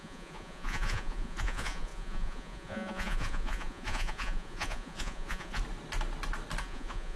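Typing on a computer keyboard: a run of irregular key clicks starting about a second in and stopping shortly before the end.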